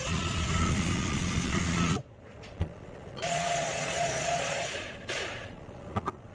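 Hand-held angle grinder grinding and smoothing a cast metal Ford badge, in two bursts: a loud stretch of about two seconds, a break, then about a second and a half more with a steady whine before it winds down. A couple of sharp clicks come near the end.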